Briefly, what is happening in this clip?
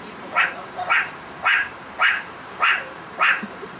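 Meerkat giving its barking alarm call.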